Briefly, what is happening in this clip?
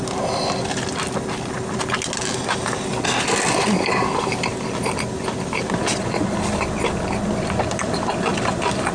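Biting into and chewing a cheesesteak on a crusty seeded roll.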